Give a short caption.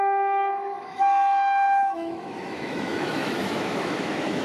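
Electric locomotive's air horn, a WAG-7 leading an empty freight train.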